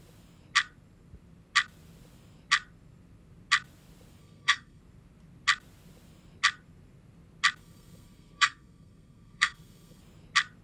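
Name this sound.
clock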